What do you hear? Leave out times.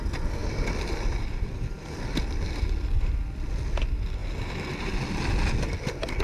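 Inline skate wheels rolling over pavement: a steady low rumble with a few sharp clicks.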